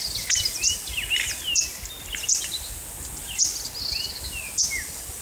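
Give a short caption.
Wild birds chirping and calling around a rural pond: many short, high chirps and sharp calls.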